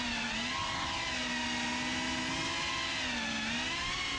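GEPRC Cinelog 35 cinewhoop drone's brushless motors and propellers whining steadily, the pitch dipping and rising as the throttle changes.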